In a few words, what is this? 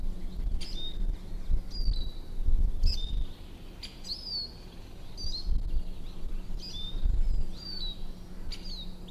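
birds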